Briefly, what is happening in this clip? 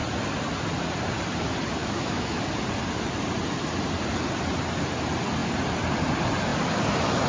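Small waterfall with water cascading in several streams over a broad, stepped rock face, a steady rushing noise.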